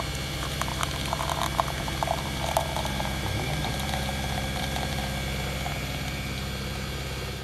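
Nespresso capsule coffee machine brewing: a steady motor hum with a crackling patter as the coffee streams into a ceramic mug.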